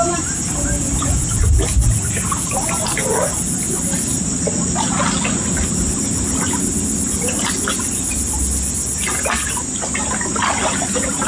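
A steady, high-pitched chorus of insects pulsing evenly, with scattered splashes and sloshing of water as men wade through a pond.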